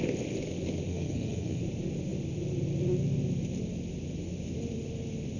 Wesps in Václavice, Czechia - vosy se krmí na spadaných hruškách
Vosy na hruškách a vítr ve větvích hrušní. (Součást festivalu Ars Poetica 2022)